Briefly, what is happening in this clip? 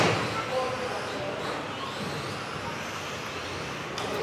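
Several electric RC touring cars racing on an indoor carpet track: a steady high whine of motors rising and falling as the cars pass, in a reverberant hall, with a few sharp knocks along the way.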